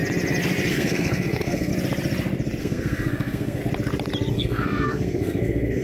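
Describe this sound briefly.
A steady, low engine drone runs throughout.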